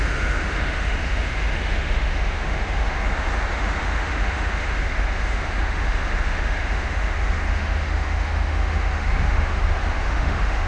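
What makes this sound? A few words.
train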